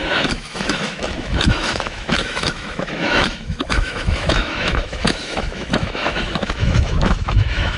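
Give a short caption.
A person running over gravelly desert ground through dry grass and brush: an irregular run of quick, crunching footsteps.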